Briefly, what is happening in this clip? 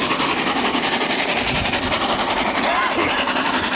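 Carriages of a narrow-gauge steam train rolling past close by, a loud rumble with wheels clicking over the rail joints.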